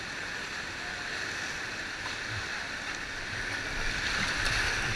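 Rushing whitewater of a river rapid, a steady noise that grows louder about four seconds in as the kayak moves out into the current.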